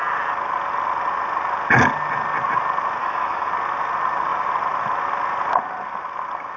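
Steady hiss of an underwater recording, with one loud thump a little over one and a half seconds in and a sharp click about five and a half seconds in.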